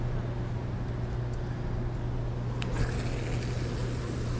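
Steady low hum with an even rushing noise from Cordell Hull Dam and its open floodgates' outflow, with one light click about three seconds in.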